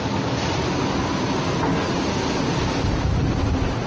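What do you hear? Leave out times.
Storm wind and heavy breaking seas, a steady rushing noise.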